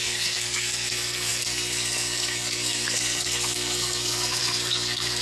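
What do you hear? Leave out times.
Water trickling and pouring in an aquaponics system, growing slightly louder, over a steady low hum.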